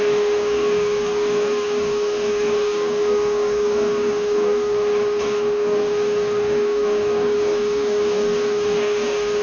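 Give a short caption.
Spindle sander running with a small sanding spindle sanding wood: a steady hum at one unchanging pitch, with a light sanding hiss underneath.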